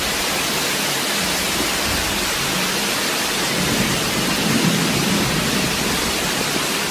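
Storm of strong wind and rain: a steady roar, swelling a little midway, loud enough to be blown debris weather.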